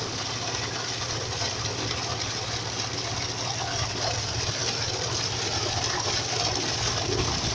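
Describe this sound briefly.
Wastewater gushing from a pipe outlet and splashing into a treatment tank, a steady rushing noise with a low hum underneath.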